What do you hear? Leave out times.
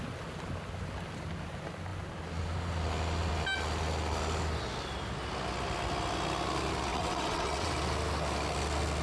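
John Deere tractor's six-cylinder diesel engine pulling under load as it tows a heavy trailer through deep mud.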